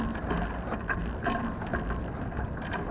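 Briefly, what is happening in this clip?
Water rushing and splashing along a sailboat's hull as it sails through a light chop, with wind noise and a few scattered sharp knocks.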